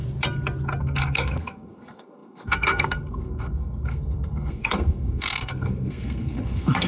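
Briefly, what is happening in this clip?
Hand ratchet clicking in short rapid runs as it drives the hub assembly's mounting bolts back in, between scattered metallic clinks of socket and bolts.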